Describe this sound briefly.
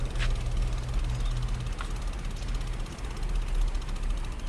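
Wind rumbling on the microphone of a camera on a moving bicycle, with road noise.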